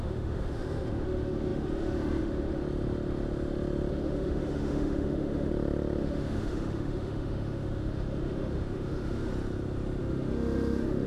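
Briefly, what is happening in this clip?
A 160 cc motorcycle engine running while riding.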